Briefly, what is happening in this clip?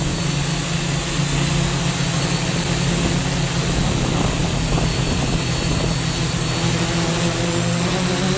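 TX8 octocopter's eight 880 kV brushless motors spinning 10x4.7 APC slow-fly propellers in forward flight.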